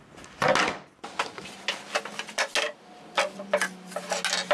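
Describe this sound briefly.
Wooden boards knocking and clattering against each other as they are pulled from a scrap pile and handled, in a series of sharp knocks.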